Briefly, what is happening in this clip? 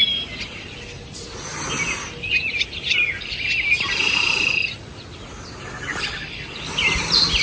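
Several songbirds chirping and singing outdoors, with short overlapping calls throughout.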